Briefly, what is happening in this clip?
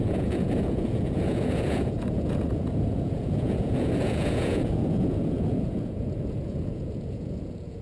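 Xiaomi M365 electric scooter riding along a paved path: a steady low rumble of tyres on the path and wind.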